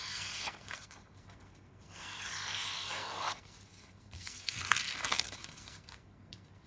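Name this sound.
knife sheath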